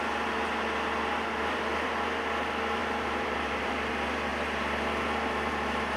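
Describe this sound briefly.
Heavy diesel engines of a Shantui crawler bulldozer and a loaded dump truck running steadily under load as the dozer pushes the truck out of soft ground.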